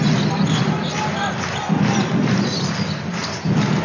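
Basketball arena crowd murmur, a steady hum of many indistinct voices in a large hall.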